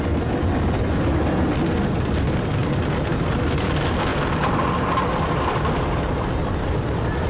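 Automatic car wash heard from inside the car: water and soap spraying and drumming on the glass and body in a loud, steady wash.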